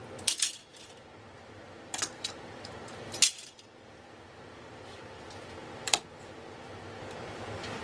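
Metal locking C-clamps being released and set down on a wooden workbench: several sharp metallic clanks and clicks at irregular intervals, over a steady background hum.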